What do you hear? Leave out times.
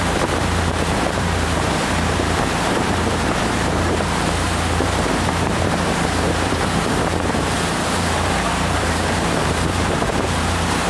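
Cruise boat underway: its engine gives a low, pulsing drone beneath a steady rush of water and wind noise on the microphone.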